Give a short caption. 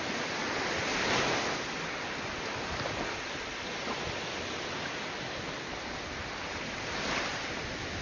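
Ocean surf.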